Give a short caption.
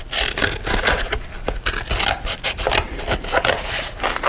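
Small scissors cutting a piece off a roll of cork gasket sheet: a run of irregular snips and rustles.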